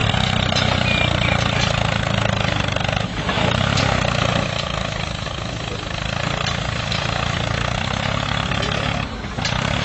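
Tractor engine sound running steadily at a low, even idle.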